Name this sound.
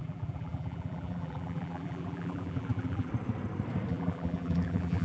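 engine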